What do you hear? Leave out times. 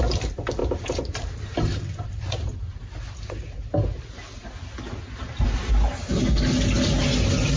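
Wooden spoon knocking and scraping against the metal pressure cooker as chicken is stirred.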